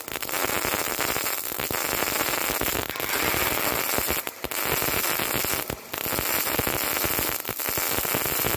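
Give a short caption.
MIG welding arc on solid wire.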